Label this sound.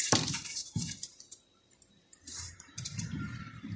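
jumper wires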